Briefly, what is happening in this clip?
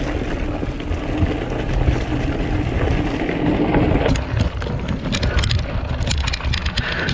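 Trek mountain bike rattling and clattering over a rocky dirt trail, with low wind rumble on the microphone.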